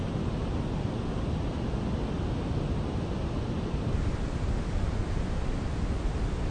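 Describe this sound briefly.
Pink noise test signal, steady and loud.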